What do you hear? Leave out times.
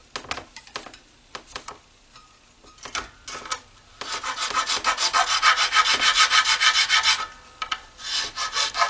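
A bass nut-slotting file rasping back and forth in a string slot of a Fender Precision Bass nut. It comes in runs of quick strokes.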